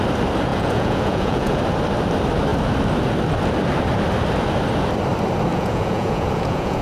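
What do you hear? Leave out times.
Steady rushing of fast-flowing water, loud and even, with no rise and fall of waves.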